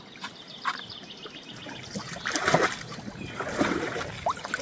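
Water swishing and trickling in a plastic gold pan as it is swirled in the stream, in uneven swells with a few light clicks.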